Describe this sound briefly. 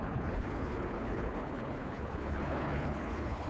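Steady outdoor background noise of road traffic, a continuous hiss with a low rumble underneath.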